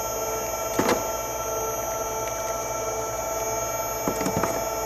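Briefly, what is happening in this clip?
Screw oil press running steadily at about half speed while crushing lesquerella seed.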